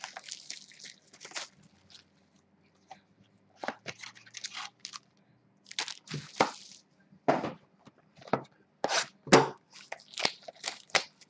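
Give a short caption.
Small cardboard trading-card boxes knocked and set down on a table, a string of irregular sharp taps and clacks, with crinkling of the boxes' plastic wrap between them.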